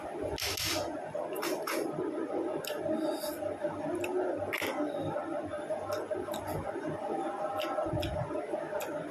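Sharp clicks and cracks of snail shells being picked apart and eaten by hand over a steel plate, loudest as a pair about half a second in, with scattered smaller ticks after. A steady hum runs underneath.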